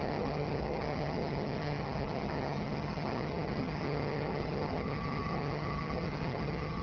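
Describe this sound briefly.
Steady running noise of a Meitetsu Hiromi Line train heard from inside the carriage: wheels on rail and the running gear rumbling as the train travels at speed.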